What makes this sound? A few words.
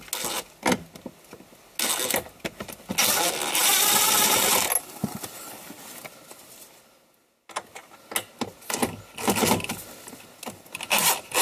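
power driver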